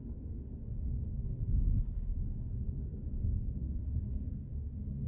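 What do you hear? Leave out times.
Steady low rumble of driving along a road.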